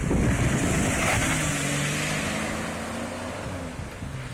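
Jeep Cherokee XJ ploughing through floodwater: its engine runs under throttle beneath a loud hiss of spray thrown up by the tyres. Both fade steadily as the Jeep drives away.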